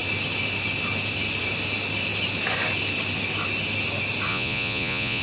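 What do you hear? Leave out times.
Insects trilling steadily in a continuous high-pitched chorus.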